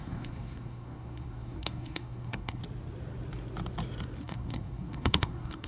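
Small, scattered clicks and ticks from hand-desoldering a surface-mount chip with a soldering iron and steel tweezers. The clicks grow denser about five seconds in, as the tweezers work the chip.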